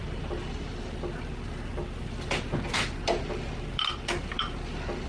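A spoon spreading a mayonnaise spread over rolls in a baking pan, faint at first. About two and a half seconds in comes a run of sharp clinks and knocks from the spoon and glass bowl, a few of them with a short ring.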